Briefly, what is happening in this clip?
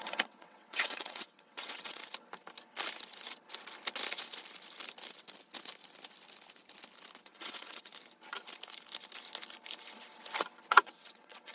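Paper packaging rustling and crinkling in short, irregular bursts as white paper bags and thin wrapping paper are handled and folded.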